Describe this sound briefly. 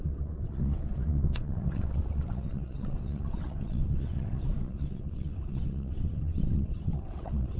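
Wind buffeting the microphone over water sloshing around a wading angler's legs on a shallow reef, a steady low rumble.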